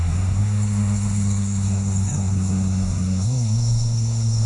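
Motorcycle engine running steadily while riding, its note shifting slightly in pitch twice.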